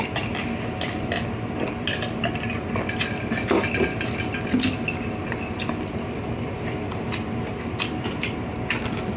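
Close-miked mouth noises of two people eating braised pork leg and noodles by hand: chewing, biting and small wet clicks. One sharp knock about three and a half seconds in stands out as the loudest sound.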